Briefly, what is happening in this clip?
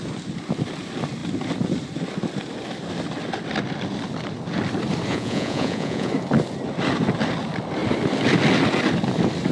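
Wind rushing over the microphone and skis scraping over packed snow during a downhill run.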